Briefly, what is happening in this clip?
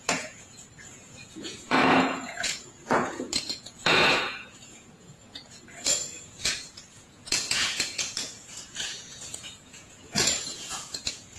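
Metal pizza cutter wheel run in strokes through thinly rolled dough on a hard countertop: irregular scraping strokes and light clicks of metal on the surface.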